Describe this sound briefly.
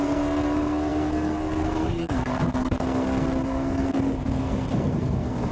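A KTM 125 Duke's single-cylinder 124.7 cc engine under way.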